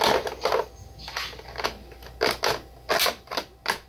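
Hard plastic parts of a Nerf blaster clicking and rattling as a scope is fitted onto it: a run of sharp clicks and knocks, the loudest just as it begins.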